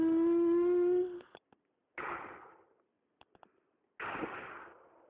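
A child's voice holding one long, loud, steady note until about a second in, then two sudden hissing bursts, each fading out over about a second.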